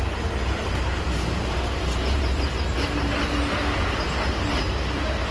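Diesel bus engine running with a steady low rumble, over the general din of a busy bus station.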